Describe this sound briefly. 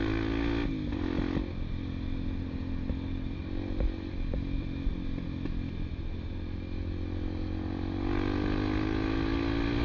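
Single-cylinder dual-sport motorcycle engine running while riding a dirt road, its pitch climbing as it pulls through the gears and dropping at each shift, with wind rumbling on the helmet-mounted microphone.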